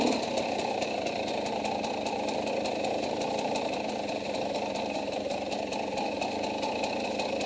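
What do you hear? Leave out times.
KTM dirt bike engine running steadily at low trail speed.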